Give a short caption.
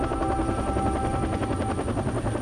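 Rescue helicopter hovering overhead, its rotor blades beating in a rapid, steady chop.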